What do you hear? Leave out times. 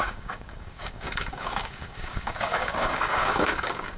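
Shovels scraping and scooping gritty volcanic sand and stones. Sand and gravel rattle through a hand-held wire sieve into a wheelbarrow, with scattered clicks of stones.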